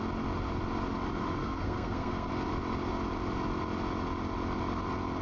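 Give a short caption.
Suzuki DR-Z400's single-cylinder four-stroke engine running steadily at cruising speed, heard from on board the moving bike.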